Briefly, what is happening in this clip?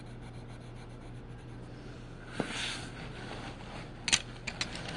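Coloured pencil scratching faintly on a colouring-book page over a steady low hum, with a few sharp clicks and knocks.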